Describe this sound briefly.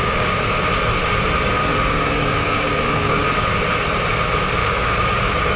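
Diesel engine of a 75-horsepower ISEKI tractor running steadily while driving on the road, heard from inside the cab, with a steady high whine over the engine hum.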